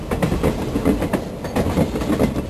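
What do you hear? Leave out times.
Train cars rolling directly over a camera lying on the track: a loud, steady rumble of wheels on rail with constant clickety-clack.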